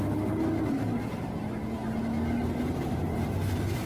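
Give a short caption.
Bus terminal traffic: city bus diesel engines running steadily, with one engine revving up.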